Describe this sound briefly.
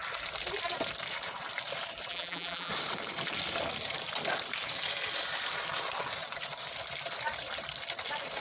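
Thick chicken stew in an aluminium pot being stirred with a wooden spoon. There are wet, sloshing liquid sounds and scattered small clicks and taps of the spoon against the pot.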